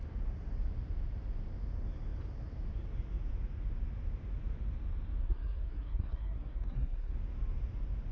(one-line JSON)
{"title": "Athen, Piräus, harbour - ship horn and drone of leaving cruise liner", "date": "2016-04-05 21:20:00", "description": "two cruise liners blow their horns, while one is leaving the harbour at Piraeus. Deep drone of diesel engines, city hum.\n(Sony PCM D50, Primo EM172)", "latitude": "37.95", "longitude": "23.64", "altitude": "2", "timezone": "Europe/Athens"}